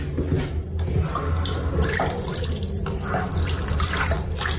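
Water running from a two-handle sink faucet into the basin, starting about one and a half seconds in as the handle is turned. A couple of soft knocks come before it.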